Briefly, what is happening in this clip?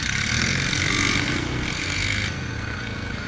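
ATV engine running steadily on the trail.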